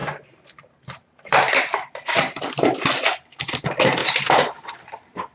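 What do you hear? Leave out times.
Hands tearing open and crinkling the foil wrapper of a hockey card pack and handling the cards inside, in irregular rustling bursts with a few soft thuds.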